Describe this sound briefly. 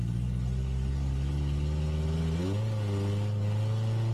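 Chevrolet Chevette's four-cylinder engine heard from inside the cabin, running at low revs.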